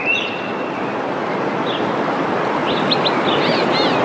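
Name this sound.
birds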